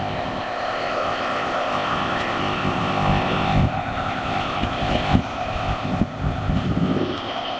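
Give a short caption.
Medium-duty rollback tow truck running and driving, its engine sound swelling and easing with the throttle.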